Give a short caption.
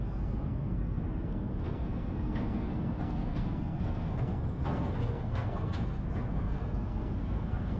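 Heavy city road traffic: trucks, buses and cars passing, with a low engine hum and tyre noise.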